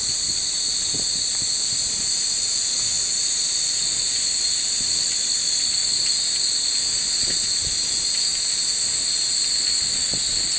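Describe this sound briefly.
A steady, high-pitched chorus of summer insects droning without a break.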